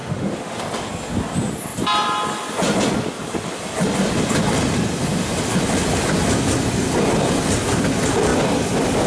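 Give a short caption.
Odakyu Line electric commuter trains on the rails, with wheel rumble and clatter.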